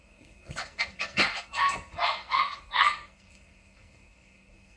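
Eight-week-old mini goldendoodle puppy barking: a quick run of about six high-pitched yaps over two seconds.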